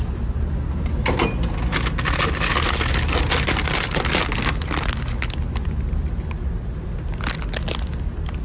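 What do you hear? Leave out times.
Steady low rumble of a ferry's engines through the ship.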